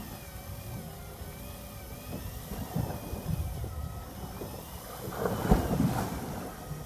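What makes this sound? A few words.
wind and waves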